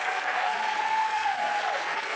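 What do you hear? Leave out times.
Audience applauding with whoops and shouts over the clapping.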